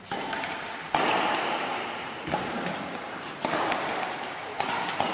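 Badminton rally: five sharp racket hits on the shuttlecock, about one a second, echoing in a large sports hall.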